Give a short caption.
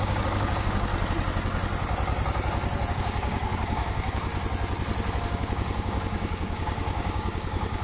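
Single-cylinder stationary diesel engine running steadily with a fast, even firing beat, belt-driving a band sawmill before the cut.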